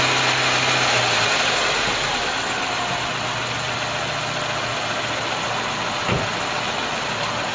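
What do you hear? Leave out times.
Nissan QG four-cylinder petrol engine idling.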